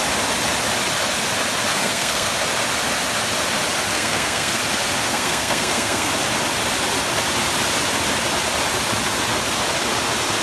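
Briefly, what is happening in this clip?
Waterfall rushing steadily.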